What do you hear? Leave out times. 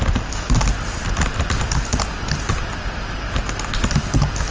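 Typing on a computer keyboard.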